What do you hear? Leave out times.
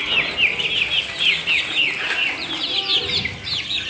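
A flock of young Australorp chickens calling continuously, with many short high-pitched peeps and cheeps overlapping.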